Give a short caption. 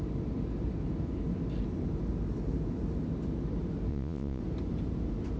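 Steady low cabin rumble of an Airbus A321 in flight, its engines and airflow heard from inside the cabin at a window seat over the wing.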